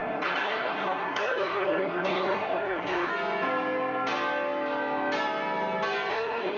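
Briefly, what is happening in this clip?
Church bells of the eight-bell ring cast by Pasquale Mazzola in 1879 in C, rung by swinging.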